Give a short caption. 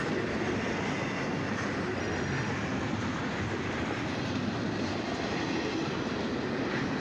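A CSX double-stack intermodal container train's well cars rolling past, their wheels running on the rails in a steady, unbroken rumble.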